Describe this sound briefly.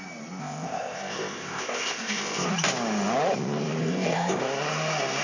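Ford Focus WRC rally car's turbocharged four-cylinder engine revving hard, its pitch rising and falling again and again as the car spins doughnuts, with tyre squeal.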